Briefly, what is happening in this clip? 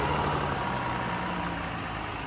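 Loaded Tata tipper truck's diesel engine pulling away under load. Its pitch climbs, drops back and climbs again as it shifts up through the gears.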